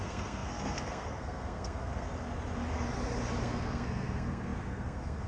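Street traffic noise with a steady low rumble, a motor vehicle passing and loudest about halfway through.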